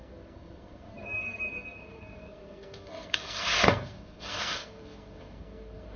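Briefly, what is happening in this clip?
Handling noise.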